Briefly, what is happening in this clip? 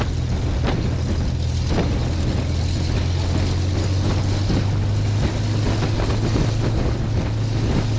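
Rolls-Royce Merlin V12 engine of a two-seat Hawker Hurricane running steadily as the aircraft rolls on grass, heard from the cockpit with wind on the microphone.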